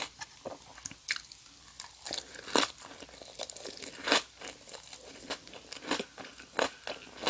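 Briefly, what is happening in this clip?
Close-miked chewing of Vietnamese fresh spring rolls (gỏi cuốn) and raw vegetables.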